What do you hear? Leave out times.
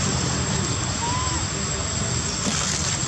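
Forest insects buzzing, a steady high-pitched drone.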